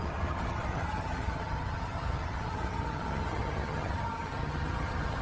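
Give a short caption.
Universal U650 tractor's diesel engine running steadily.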